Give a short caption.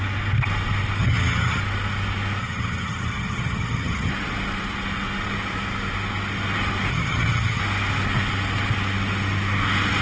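Jump plane's engines droning steadily inside the cabin, with scattered knocks and bumps from the skydivers moving about.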